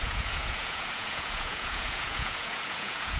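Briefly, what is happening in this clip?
Breaded chicken drumsticks deep-frying in a large pan of hot oil.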